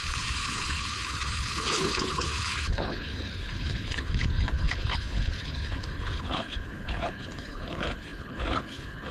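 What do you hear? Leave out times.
A metal spoon scraping and tapping as pulled pork is scooped from a plastic tub into a small metal pot: a run of irregular clicks and scrapes.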